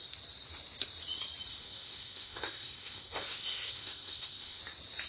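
Steady high-pitched chorus of night insects, several overlapping trills, with a few faint ticks.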